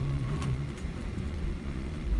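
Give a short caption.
Boeing 737-800 landing rollout heard from inside the cabin.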